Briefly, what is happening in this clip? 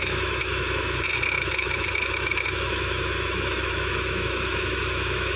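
Borewell drilling rig's engine running steadily, with sharp metal clanks from drill rods and tools being handled.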